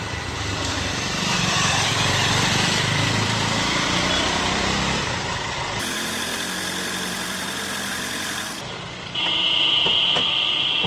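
Maruti Swift Dzire VDI diesel car pulling up and stopping, its engine running, louder about two seconds in as it draws level. Over the last few seconds, as the driver's door opens, there are a few clicks and a loud steady high tone lasting about three seconds.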